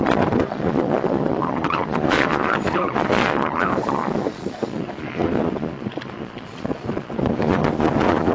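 Wind buffeting a phone's microphone, a loud, rough rumble that eases off for a couple of seconds midway before picking up again.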